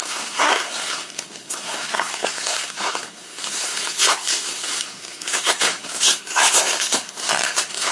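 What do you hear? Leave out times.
Bubble wrap and plastic packaging crinkling and rustling in irregular handfuls as it is unwrapped by hand.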